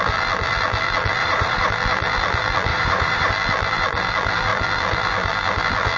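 Nissan twin-cam four-cylinder engine turned over steadily by the starter motor, with an even, rhythmic chug. It cranks without firing because the injectors and ignition are disconnected for a compression test, with the throttle held wide open.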